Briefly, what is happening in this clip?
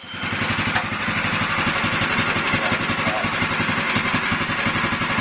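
Small single-cylinder gas engine being started.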